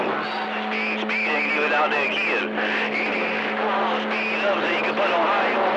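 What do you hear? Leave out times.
Incoming CB radio transmission from the radio's speaker: a garbled voice over static.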